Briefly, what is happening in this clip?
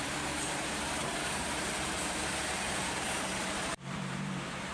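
Vehicles passing slowly at close range: a diesel truck engine runs with a low, steady drone among car and minibus engines and road noise.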